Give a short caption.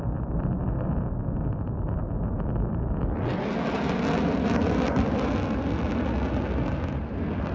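Aircraft engine roar from a plane flying overhead, mixed with wind buffeting the microphone.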